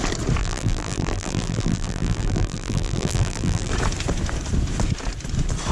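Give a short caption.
Mountain bike moving along a sandy forest trail, with wind buffeting the microphone and many small rattles and clicks from the bike.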